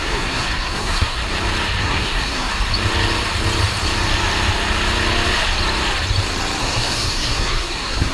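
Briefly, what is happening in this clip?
Go-kart engine heard from on board the kart while lapping a track, its pitch rising and falling again and again as it speeds up and eases off, over a heavy low rumble.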